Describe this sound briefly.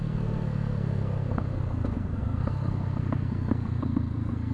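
Honda CBR500R's parallel-twin engine under way.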